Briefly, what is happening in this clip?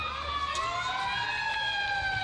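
Several emergency-vehicle sirens wailing at once, their tones slowly rising and falling out of step with each other.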